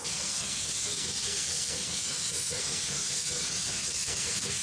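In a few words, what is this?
steam locomotive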